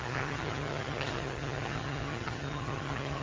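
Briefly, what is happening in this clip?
Steady city street traffic noise with an even, low engine hum running underneath.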